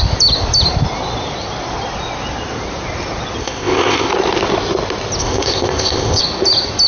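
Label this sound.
songbird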